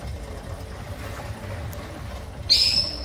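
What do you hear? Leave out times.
Low background rumble while a firework's fuse burns.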